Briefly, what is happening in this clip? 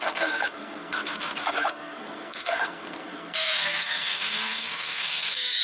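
Metalworking on stainless steel: several short bursts of a power tool.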